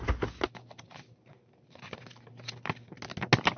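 A glossy paper CD booklet and its packaging being handled and folded: paper rustling with a string of small clicks and taps. There is a quieter stretch in the middle.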